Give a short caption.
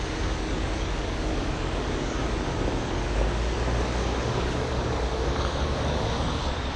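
Car driving, with steady road noise and a low rumble.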